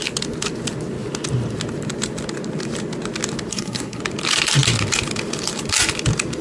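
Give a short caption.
YJ Sulong 3x3 plastic speedcube being turned rapidly by hand, its layers clicking and clacking in fast bursts of turns separated by short pauses.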